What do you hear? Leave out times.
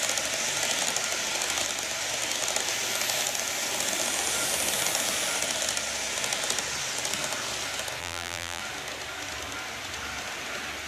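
KATO N-scale model train (185 series) rolling along its track.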